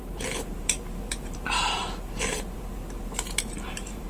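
Close-up eating sounds: a metal spoon clicking against a stainless steel bowl of beef-foot soup, with wet mouth sounds of eating and a short noisy slurp or sip about two seconds in.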